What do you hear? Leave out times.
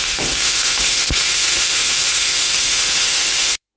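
Hot dogs sizzling in oil in a nonstick frying pan on a gas burner, a steady hiss with small pops and crackles.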